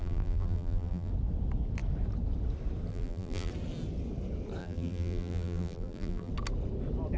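Wind buffeting the microphone over choppy water, a steady low rumble, with waves slapping the boat hull and a few faint clicks and brief hissing along the way.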